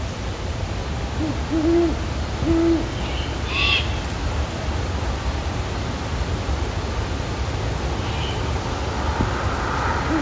Soundscapes > Nature
Owls in neighborhood 08/28/2023
Sound of owls
night, field-recording, owls, nature